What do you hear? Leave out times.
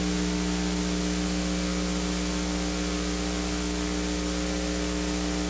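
Steady electrical mains hum on the audio track, a low buzz made of a few fixed tones.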